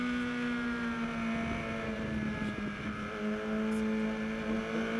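2013 BMW HP4's inline-four engine running hard at high revs in second gear, heard from onboard over wind rush. The engine note sags slightly, then climbs gently again from about three seconds in.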